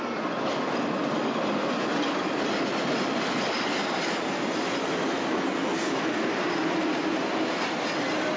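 MBTA Red Line subway train pulling into an underground station: a loud, steady rumble of steel wheels on rail echoing off the platform walls, with a faint wheel squeal.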